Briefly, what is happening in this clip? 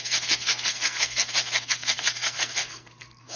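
Gravel and sand rattling and scraping in a wire-mesh kitchen strainer shaken in a bucket of water, classifying sluice tailings.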